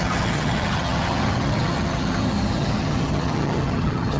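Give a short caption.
Road traffic.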